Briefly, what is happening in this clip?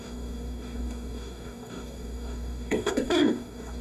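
People chewing crunchy potato chips: faint scattered crunches over a steady low hum.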